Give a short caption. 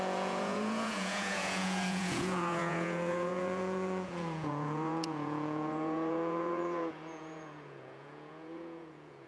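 Historic rally car engine at full throttle on a tarmac stage, revving hard with the pitch climbing and dropping at each gear change.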